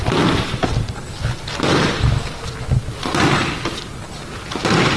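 Four left jabs landing with a sharp smack, evenly spaced about a second and a half apart.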